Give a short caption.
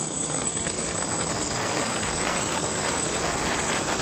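H550 hexacopter's electric motors and propellers spinning up close to the onboard camera, building quickly to a loud rush of propeller wash.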